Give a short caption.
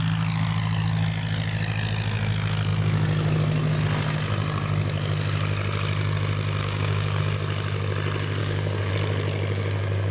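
Curtiss Jenny biplane's Hispano-Suiza (Hisso) V8 engine and propeller running steadily at takeoff power as the plane lifts off and climbs away.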